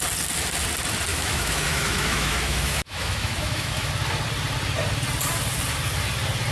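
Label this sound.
grill sizzling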